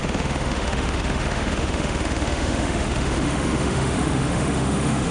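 Airbus AS350 Écureuil single-turbine helicopter running, its rotor and engine noise loud and steady.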